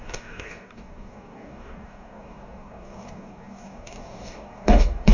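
Trading cards and rigid plastic card holders handled on a tabletop: a few faint light clicks, then two knocks about half a second apart near the end.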